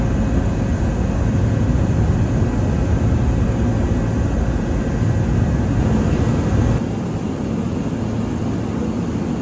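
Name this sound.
train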